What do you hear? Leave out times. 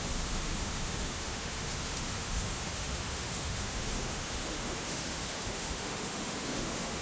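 Thunderstorm ambience: steady rain with low, rolling thunder that swells and fades.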